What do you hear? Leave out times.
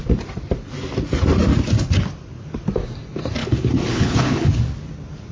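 Sealed trading-card hobby boxes being pulled out of a cardboard shipping case and set down one on another: irregular knocks, scrapes and rustles of cardboard handling.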